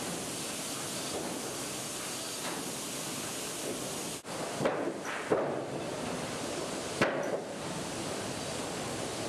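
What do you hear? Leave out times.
Steady loud noise of sawmill sorting-line machinery.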